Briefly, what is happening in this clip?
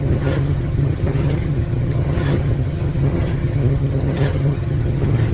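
A dishwasher running.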